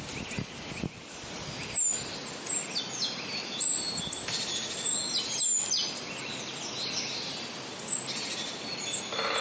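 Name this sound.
bird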